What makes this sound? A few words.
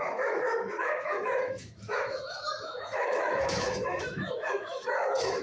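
dog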